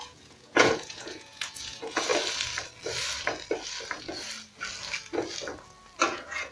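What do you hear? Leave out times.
Slotted metal spatula scraping and clinking against a metal frying pan as a fried egg is loosened and turned, with the egg sizzling in the oil.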